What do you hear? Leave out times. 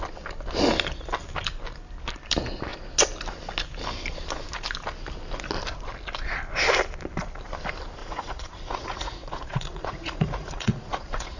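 A person chewing and biting mouthfuls of mutton curry and rice eaten by hand.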